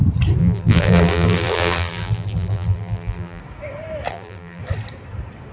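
A fishing magnet on a rope landing in canal water with a splash about a second in, the splash lasting about a second. A few light clicks follow a few seconds later.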